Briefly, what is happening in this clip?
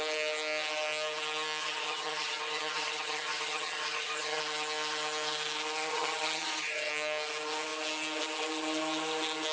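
Electric random orbital sander running steadily against a car's painted sheet-metal panel: a constant motor hum with the hiss of the abrasive pad grinding the paint down to bare metal.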